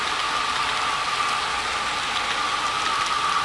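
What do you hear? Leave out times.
HO scale model freight cars rolling steadily over model track: an even rolling hiss with faint fine clicks from the wheels, under a steady hum.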